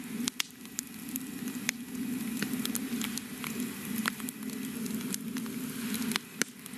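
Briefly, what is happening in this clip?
Campfire crackling: a steady low rush of burning with sharp, irregular pops scattered throughout.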